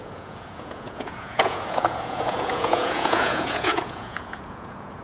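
Skateboard riding up a quarterpipe: a sharp clack of the board about one and a half seconds in, then the wheels rolling, growing louder, and a second hard clack around three and a half seconds in as the skater reaches the top of the ramp, after which the rolling fades.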